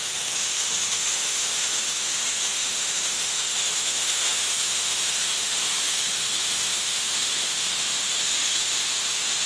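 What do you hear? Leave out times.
Ice-covered waterfall, with water still falling through it: a steady, high-pitched hiss that does not change.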